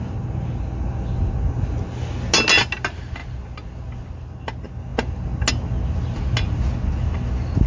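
Light metallic clinks and ticks as a truck's engine computer board and its aluminium case are handled and worked on during contact cleaning: a short clatter a little under two and a half seconds in, then a few scattered single ticks, over a low steady rumble.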